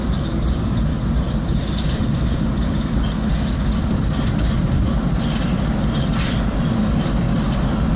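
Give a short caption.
Class 08 diesel shunter's English Electric six-cylinder engine running steadily as the locomotive rolls slowly towards the listener, with a few short high squeals and clicks from its wheels on the track.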